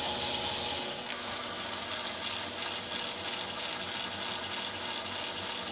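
Small metal lathe running with no cut being taken, its spindle slowing from about 860 to 465 rpm about half a second in and then running steadily.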